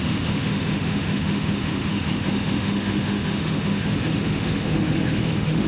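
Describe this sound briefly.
Coconut and palm fiber cutting machine running: a loud, steady mechanical hum and rush from its motor, rotary blades and blower fan.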